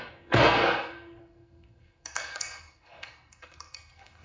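A 3-inch PVC filter tube knocked down on end onto a workbench about half a second in, a hollow knock with a short ring, to shake loose the last piece of biomedia stuck inside. A few light clicks and taps follow.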